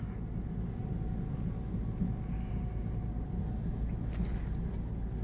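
Scania truck's diesel engine and road noise heard from inside the cab while driving, a steady low drone with a faint held whine. A couple of faint ticks sound near the end.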